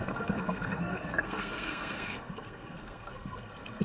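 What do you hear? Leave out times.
Scuba breathing heard underwater: uneven bursts of bubbling and gurgling from exhaled bubbles, with three short hisses in between.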